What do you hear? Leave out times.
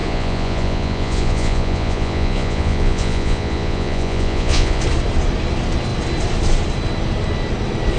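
Interior of a moving bus.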